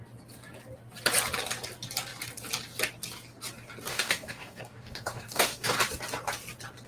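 Irregular clicks, taps and rustles from hands working at a desk, beginning about a second in. A faint steady low electrical hum runs underneath.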